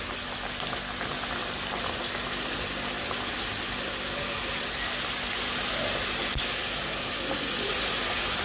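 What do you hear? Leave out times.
Small squares of sesame dough deep-frying in hot oil: a steady sizzle that grows a little louder as more pieces go into the pan.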